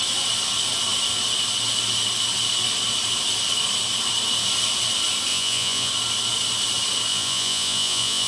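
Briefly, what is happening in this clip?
Sawmill band saw (aara machine) running steadily, a loud machine noise with a constant high whine and a low hum.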